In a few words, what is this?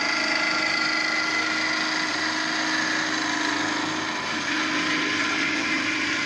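band saw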